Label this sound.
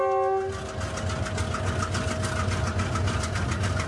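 diesel locomotive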